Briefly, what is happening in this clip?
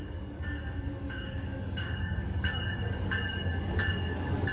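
Arriving Amtrak Pacific Surfliner train led by a Siemens Charger diesel locomotive.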